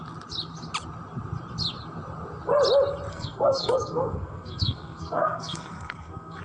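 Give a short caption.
Small birds chirping over and over.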